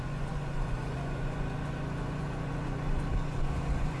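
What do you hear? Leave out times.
Cruiser motorcycle's engine running steadily while being ridden.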